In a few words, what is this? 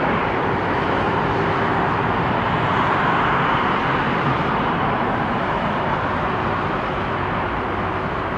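jet airliner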